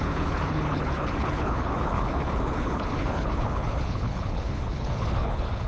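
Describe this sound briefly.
Motorcycle engine running at a steady cruising speed, with heavy wind rushing over the microphone.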